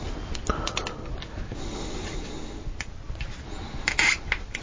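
Scattered light clicks and taps of a metal lamp holder and a small screwdriver being handled on a tabletop, with a brief clatter about four seconds in.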